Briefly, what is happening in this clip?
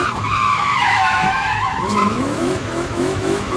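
V8-swapped BMW E28 drifting: the V8 revs rise and fall again and again under hard throttle, over a continuous squeal of sliding rear tyres. The sound drops off briefly a few times when the throttle is lifted.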